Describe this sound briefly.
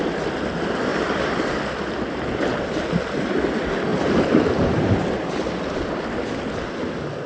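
Sea waves washing and breaking against shore rocks, with wind buffeting the microphone.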